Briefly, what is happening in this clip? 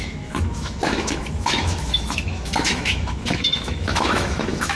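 Tennis balls struck by rackets and bouncing on a hard court during a doubles rally.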